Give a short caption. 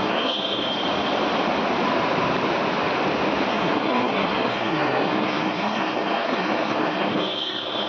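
Continuous splashing of several swimmers' freestyle kicks and arm strokes, echoing in an indoor pool hall, with a few brief high-pitched tones over it.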